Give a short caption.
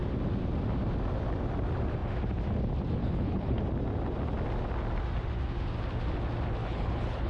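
Motorcycle engine running steadily at cruising speed, with wind buffeting the microphone.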